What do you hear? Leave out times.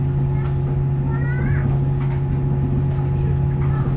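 Cabin noise inside a Tokyo Monorail car.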